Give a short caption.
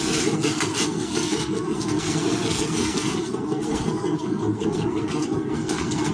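A steady machine hum, with plastic snack-sachet strips crinkling on and off as they are handled.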